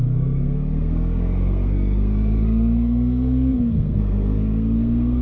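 Yamaha R3's parallel-twin engine accelerating under way, its pitch climbing steadily, dropping briefly at an upshift about four seconds in, then climbing again.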